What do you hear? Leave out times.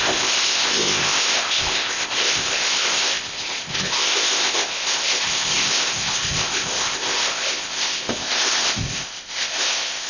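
Bubble wrap and a plastic bag crinkling and rustling as a tail light is unwrapped by hand.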